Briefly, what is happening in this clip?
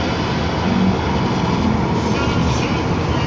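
Heavy truck's engine and road noise inside the cab while cruising at highway speed: a steady drone with a wavering low engine note.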